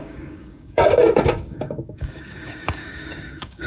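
Hands handling clear plastic packaging and a stack of trading cards: a sharp click at the start, a crinkling rustle about a second in, then faint light handling sounds.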